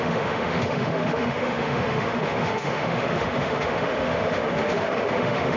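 Open-top freight wagons rolling past on the track: a steady rumble and clatter of steel wheels on the rails, with a few faint brief squeals.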